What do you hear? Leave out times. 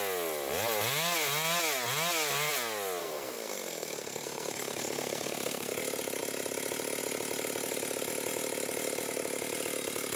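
Two-stroke chainsaw cutting through a felled manii log.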